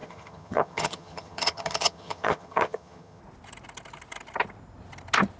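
Sharp metallic clinks and taps as a spanner wrench and a steel shaft are handled on a CNC router's collet. There is a quick run of irregular clicks in the first three seconds, a few faint ones after, and one loud clink near the end.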